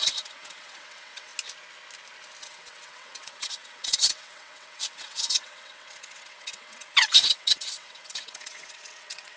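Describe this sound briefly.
Scattered light clicks and clinks of plastic bodywork and small fasteners as a Honda Grom's front headlight cowl is fitted back and screwed down by hand, with a few sharper clicks spread through.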